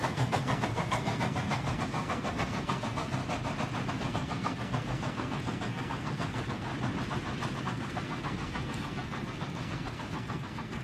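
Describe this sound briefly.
Steam locomotive hauling a freight train past, with the wheels of its freight cars clicking over the rail joints.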